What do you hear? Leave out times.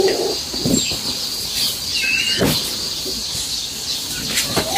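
Chickens clucking now and then, with a few high bird chirps and scattered sharp knocks.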